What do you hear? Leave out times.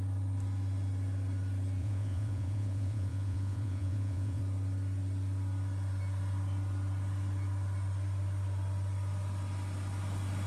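Ford TW-35 tractor's six-cylinder diesel engine running steadily under load, pulling a disk harrow, heard from inside the cab as a steady low drone.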